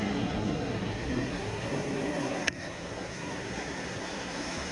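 Steady rushing of wind and sea surf, with one sharp click a little over halfway through, after which the rushing is slightly quieter.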